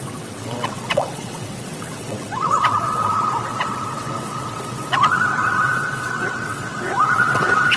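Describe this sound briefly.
Common loon calling.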